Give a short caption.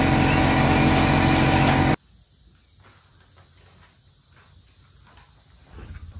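A mallet knocks a steel cross member into a truck frame, four quick blows.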